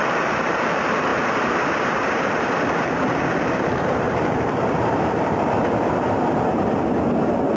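Wooden roller coaster train, Magnus Colossus, running along its wooden track: a steady rumble that grows deeper and fuller over the second half.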